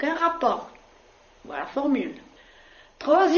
à propos de mimi jrm